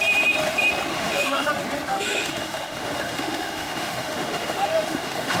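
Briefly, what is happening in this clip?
Men talking and calling out over splashing water as fish thrash in a net being hauled through a pond.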